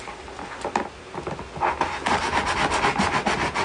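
Scissor blade scraping along the sealed edge of a cardboard box, cutting the seal: a quiet start with a faint tap, then from about two seconds in a fast, scratchy rasping at about five strokes a second.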